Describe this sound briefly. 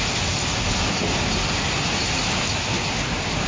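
Heavy storm rain pouring down in a steady, unbroken roar, with a low rumble underneath.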